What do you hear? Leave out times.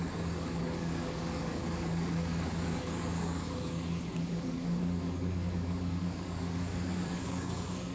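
CrossCountry Class 170 Turbostar diesel multiple unit running into the platform: its underfloor diesel engines give a steady low drone that grows louder as the carriages pass.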